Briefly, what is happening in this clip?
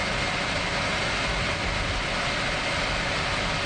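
A 2016 Honda Vezel RS driving along, heard as a steady wash of road and wind noise with a faint steady whine.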